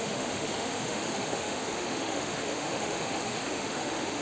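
Flowing water in a stream, a steady, even rushing.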